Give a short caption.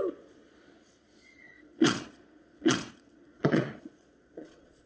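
Short film's soundtrack played through a TV in a meeting room.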